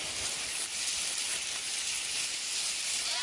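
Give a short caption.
Sheep bleating in a grazing flock.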